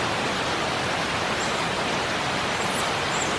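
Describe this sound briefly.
Steady, even rushing noise throughout.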